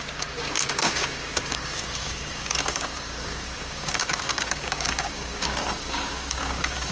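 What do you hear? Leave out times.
Irregular small clicks and taps of plastic dashboard trim being handled and pulled free of its retaining clips, over a steady low hum.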